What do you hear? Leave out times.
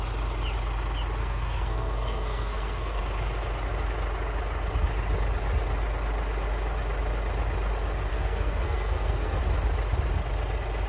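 Steady rumble of road traffic: a lorry and cars idling in a queue at the lowered level-crossing barriers.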